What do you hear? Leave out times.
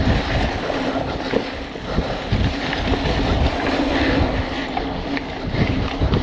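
Wind buffeting the microphone over the noise of a hardtail mountain bike ridden fast down a dirt trail: knobby tyres rolling with a steady hum, and frequent short knocks and rattles from the bike over roots and bumps.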